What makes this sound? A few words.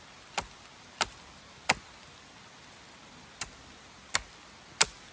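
chopping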